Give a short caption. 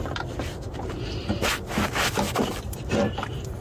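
Ratchet wrench and socket on the serpentine belt tensioner bolt, clicking and clinking metal on metal in irregular sharp clicks as it is fitted and worked.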